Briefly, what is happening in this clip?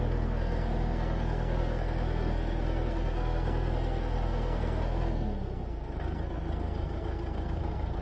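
A few knocks as someone climbs aboard.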